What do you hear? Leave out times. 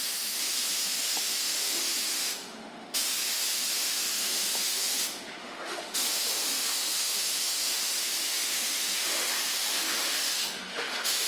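Hose-fed paint spray gun hissing steadily as protective coating is sprayed.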